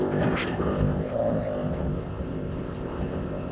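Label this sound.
diesel engine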